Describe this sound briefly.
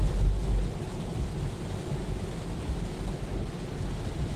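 Heavy rain on a car's windshield and roof over a steady low rumble of road and cabin noise, heard from inside the moving car.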